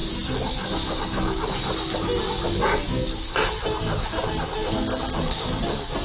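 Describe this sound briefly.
Chef's knife dicing tomato on a bamboo cutting board: a few sharp knocks of the blade on the wood.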